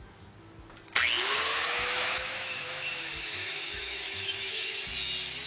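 Electric angle grinder with a cut-off disc starting about a second in, its motor pitch rising as it spins up, then cutting through a steel pipe with a steady grinding noise.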